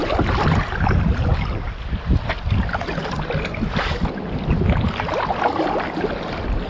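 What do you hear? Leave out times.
Water splashing and rushing, with wind buffeting the microphone.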